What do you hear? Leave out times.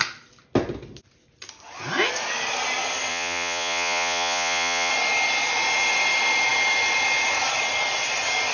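Handheld hair dryer blowing wet acrylic paint across a canvas.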